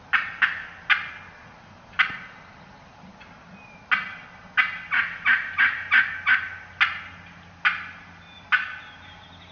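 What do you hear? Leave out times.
Wild turkeys gobbling again and again, several gobbles at a time, some running together into long rattling strings.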